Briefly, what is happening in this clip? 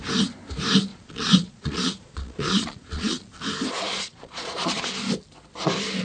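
A cloth rubbing over gold metallic leather pumps in quick, repeated strokes.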